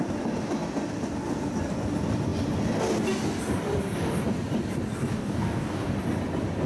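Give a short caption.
Freight locomotive's multi-chime air horn.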